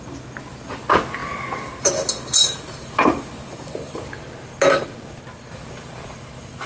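A handful of light metallic clicks and clinks, with one brief squeak, as hands work at the carburetor and air intake of an old small engine that is not running.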